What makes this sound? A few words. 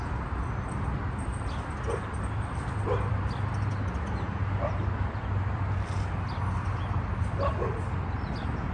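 dog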